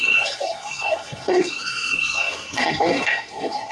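Water splashing and running as utensils are washed under a hand pump, with a few louder splashes about one and a half seconds in and around three seconds. Short pitched animal calls come and go alongside.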